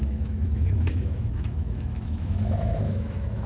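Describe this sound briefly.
A car engine idling with a steady low rumble, with faint voices in the background.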